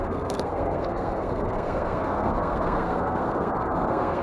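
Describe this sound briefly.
Steady rushing noise of a fast-flowing river's current, with a few faint high ticks.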